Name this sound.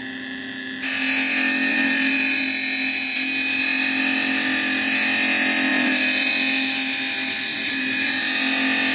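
wood lathe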